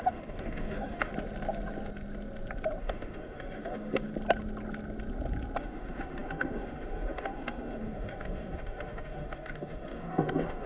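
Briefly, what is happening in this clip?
Underwater sound picked up by a snorkeler's camera: muffled water noise with a steady low drone that wavers slightly in pitch, and scattered sharp clicks.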